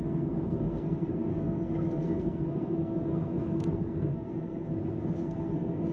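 Steady cabin drone of an Airbus A319 airliner taxiing, its jet engines running at taxi power, with a constant low hum throughout.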